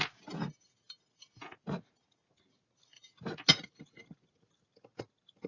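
Small metal parts and a metal speed square being handled and set down on a plywood workbench during marking out with a pencil: scattered short taps, clinks and scrapes with quiet gaps between, the loudest about a third of a second in and just before four seconds in.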